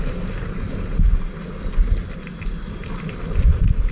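Steak sizzling in a skillet on a portable gas stove, a fine crackle under wind gusting on the microphone.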